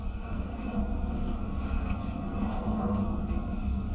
Utena, Lithuania, railway light tower
contact microphones on abandones railway light tower